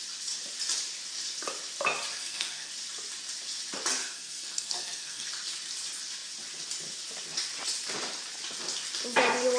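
Graphite pencil scratching on a sketchpad page: a run of short scratchy drawing strokes over a steady light hiss.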